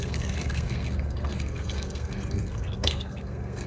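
Sauced penne and ground sausage sliding off a metal pan and dropping into a glass baking dish: faint, wet, soft landings, with one light click about three seconds in.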